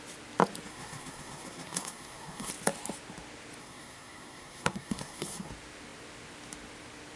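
Drawing tools handled on paper on a desk: a wooden ruler and pencil being set down and moved, giving a scattering of sharp taps and clicks with short scrapes between them, the sharpest tap a little under half a second in.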